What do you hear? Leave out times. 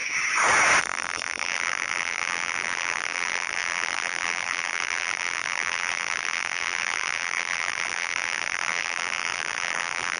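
ED-200 diesel generator's 12-cylinder tank-derived diesel engine running under load, heard from inside its enclosure as a very loud, steady noise that overwhelms a simple phone's microphone into a hiss.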